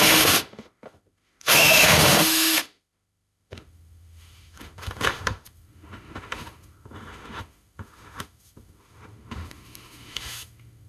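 Power drill with a 1-inch paddle bit boring through the plastic wall of a bucket. It runs until about half a second in, stops, then runs once more for about a second and cuts off. Faint scattered clicks and rustles follow.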